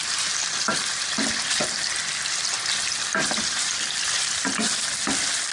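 Pieces of meat and vegetables sizzling in hot oil in a frying pan with a steady hiss, while a wooden spatula knocks and scrapes against the pan as they are turned. The clicks are short and irregular; the sharpest comes about three and a half seconds in.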